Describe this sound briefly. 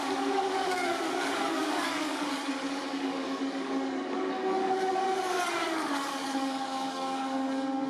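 Several Moto2 racing motorcycles, with Triumph 765 cc three-cylinder engines, heard at once as they lap the circuit. Overlapping engine notes slide down and climb again as the bikes brake, shift and accelerate.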